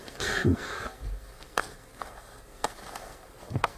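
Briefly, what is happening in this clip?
A blue wipe rubbed and crinkled across a wet plastic cutting mat, mopping up a spill, with a few light knocks along the way.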